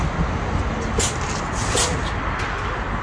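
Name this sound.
street ambience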